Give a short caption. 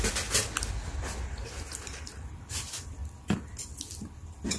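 Scattered light clicks and taps of chopsticks on a plastic plate and bowl.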